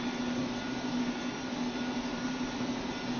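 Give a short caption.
Electric heat gun running steadily: a constant fan-and-motor whir with a low steady hum.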